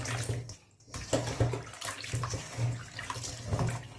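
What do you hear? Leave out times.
Whole sardines (tamban) being rubbed and swished by hand in salted water in a metal bowl: irregular splashing and sloshing.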